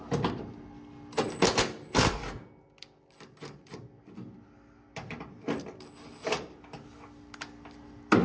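Socket wrench loosening the hood hinge bolts on a 1969 Chevy C10: irregular runs of ratchet clicks and metal clinks of socket on bolt, over a steady low hum.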